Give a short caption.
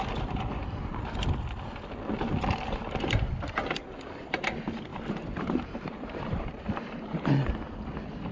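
Wind buffeting the microphone, a steady low rumble broken by scattered sharp clicks and knocks.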